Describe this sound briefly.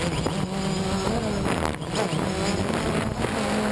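DJI Phantom quadcopter's motors and propellers whining in flight, heard close up from its onboard camera, the pitch rising and falling as the motors change speed.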